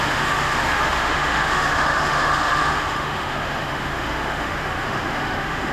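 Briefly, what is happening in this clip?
Kia Bongo III's turbo diesel engine idling steadily.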